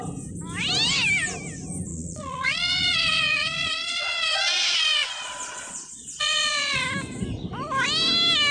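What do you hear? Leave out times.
A cat meowing again and again.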